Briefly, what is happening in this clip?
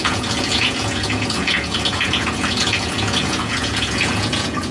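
Water running from a tap into a bathtub.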